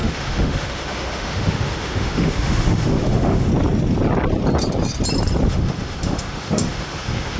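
Crane tow truck's engine running steadily under load, powering the crane as a car hanging in lifting straps is lowered to the ground. A few light clicks come about four and a half seconds in.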